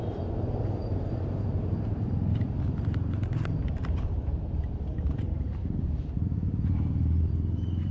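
Steady low rumble of a vehicle running along a road, with a van passing close alongside.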